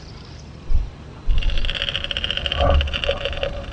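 Spinning reel being cranked to reel in: a fast, even whirring tick that starts abruptly about one and a half seconds in, after a short knock near the one-second mark.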